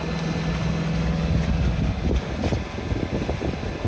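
A sailboat's engine running steadily under motor, a low rumble with a couple of dull knocks a little past halfway.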